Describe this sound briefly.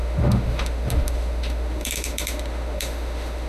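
Canare TC-1 ratchet crimp tool clicking as it closes on a BNC connector.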